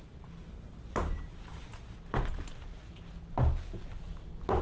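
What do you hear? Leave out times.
Stiletto heels of platform boots striking a hard wood-look floor.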